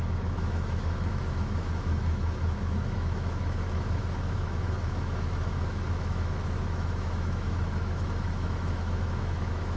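An engine running steadily at idle, a constant low drone with no change in speed.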